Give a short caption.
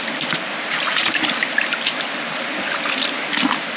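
Water sloshing and splashing at irregular moments as a bag of cans is pulled out of a shallow river, over the steady rush of the flowing river.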